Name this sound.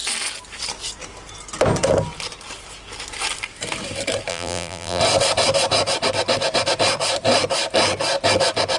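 rubbing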